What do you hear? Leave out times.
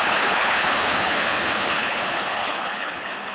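Renfe AVE high-speed train passing at speed: a loud rush of air and wheel-on-rail noise.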